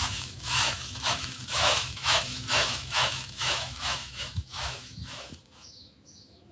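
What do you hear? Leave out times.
Rice grains being stirred and toasted in a large metal pan with a wooden spatula, giving a dry rustling, scraping hiss.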